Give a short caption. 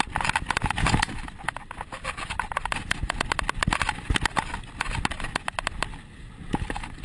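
Mountain bike descending a dry dirt trail at speed: the tyres run over loose dirt while the bike's frame and components clatter and rattle over bumps, with wind rushing on the microphone.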